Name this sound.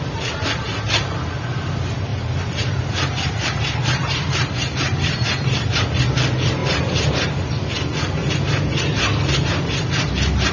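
saw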